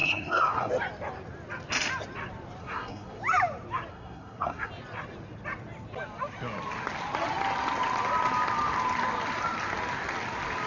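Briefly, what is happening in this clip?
A dog yipping, whining and squealing excitedly in short sharp bursts, some sliding up or down in pitch: the excited 'pig noises' of a dog watching from the sidelines during an agility run.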